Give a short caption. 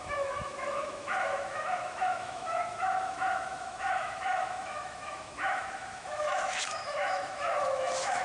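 A pack of beagles baying in full cry as they run a rabbit.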